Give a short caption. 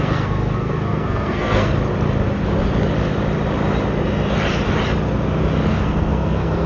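Steady engine and road hum from the vehicle being driven along a road, with a few faint swishes that come and go.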